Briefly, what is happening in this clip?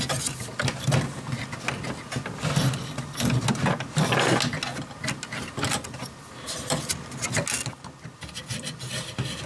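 Irregular small clicks, taps and rubbing as fingers work inside an opened CD changer, pushing a rubber drive belt over its pulleys against the plastic and metal parts.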